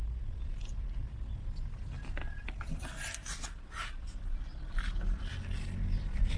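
Steady low rumble of a car driving along a road, heard from inside the cabin, with scattered light clicks and rattles over it.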